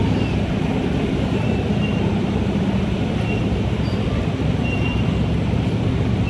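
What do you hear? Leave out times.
Steady road-traffic rumble of vehicle engines, with a few faint, short high-pitched tones.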